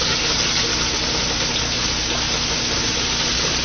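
Coated yellowtail snapper fillets deep-frying in a pot of hot oil: a steady bubbling sizzle with faint crackles.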